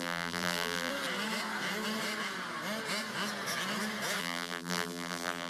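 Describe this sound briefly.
Several two-stroke mini motocross bikes revving together at the starting gate, their engines rising and falling in pitch over one another as the riders blip the throttles while waiting for the gate to drop.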